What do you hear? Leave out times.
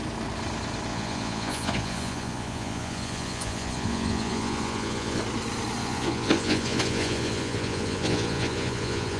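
Sonalika DI 42 tractor's diesel engine running steadily as it drives the hydraulics of a backhoe attachment digging and loading soil. Occasional short knocks come from the backhoe working.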